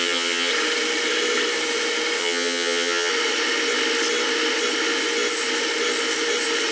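Electric rotary whetstone running with a steady hum while a kitchen knife's edge is ground against its wet, water-fed wheel, grinding chips out of the blade.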